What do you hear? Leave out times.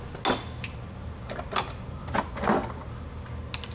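Metal tool parts clinking and knocking as a wheel-bearing press tool's cups, spacer and threaded rod are fitted onto a front hub.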